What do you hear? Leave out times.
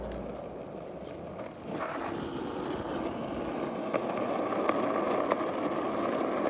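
Skateboard wheels rolling over asphalt.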